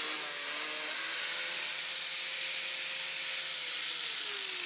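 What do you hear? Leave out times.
Angle grinder with a thin cut-off wheel cutting out rusted sheet metal from a truck's inner rocker and cab corner, a loud high whine over grinding hiss.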